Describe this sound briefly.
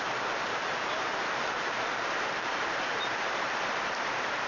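Steady rushing of the 9/11 Memorial reflecting-pool waterfalls, water pouring down the pool walls, recorded on a VHS camcorder.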